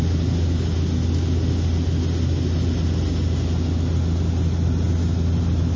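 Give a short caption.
Cabin noise of a turboprop airliner descending to land: a steady low propeller drone with engine and airflow noise.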